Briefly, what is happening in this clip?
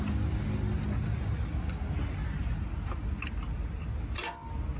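Metal hand tools and fittings clinking against a tractor's gearbox housing: a few scattered sharp clicks.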